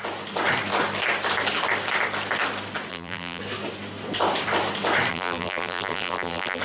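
A small group clapping by hand in applause, swelling twice, over a steady low hum.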